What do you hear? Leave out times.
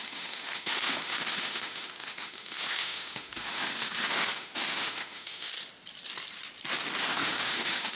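Plastic packaging crinkling and rustling in irregular bursts: a plastic poly mailer bag and plastic-wrapped items being handled and packed.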